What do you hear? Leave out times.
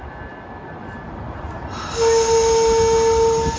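Amtrak train at the platform: a low rumble.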